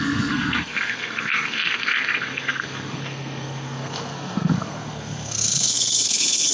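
Crackling footsteps over twigs and weedy ground. Then a loud high hiss lasts about a second and a half.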